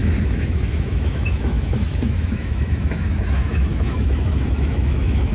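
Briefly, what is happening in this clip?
Freight train of boxcars rolling past: a steady low rumble of wheels on rail.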